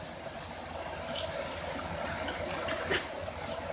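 Steady low background hiss and hum, with a few faint clicks and one sharper click about three seconds in.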